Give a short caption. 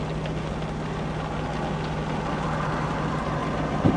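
Scattered raindrops tapping sharply on a vehicle's windshield and roof over a steady low hum inside the cabin, with a couple of low rumbles.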